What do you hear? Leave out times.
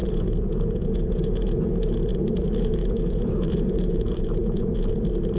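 Wind buffeting the microphone of a camera on a road bike at about 38 km/h, with steady tyre noise on rough asphalt and light, frequent ticking and rattling from the bike and mount.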